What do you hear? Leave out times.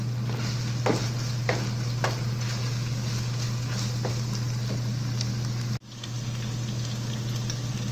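Ground meat sizzling in a frying pan as it is stirred into tomato sauce.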